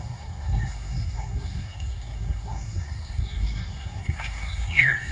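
Outdoor ambience: a steady low rumble with scattered bird chirps, and a couple of clear falling whistled bird calls about four and a half seconds in.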